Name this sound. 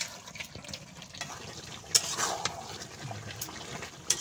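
stirring pot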